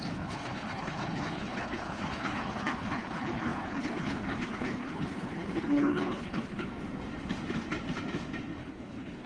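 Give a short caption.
British Rail Class 33 'Crompton' diesel locomotive passing with a train of coaches: its Sulzer eight-cylinder engine working under load over clickety-clack wheel noise.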